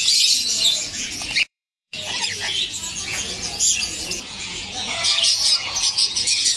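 Many caged pet birds, such as cockatiels, lovebirds and finches, chirping and squawking at once in a dense, continuous chatter. The sound drops out briefly about one and a half seconds in.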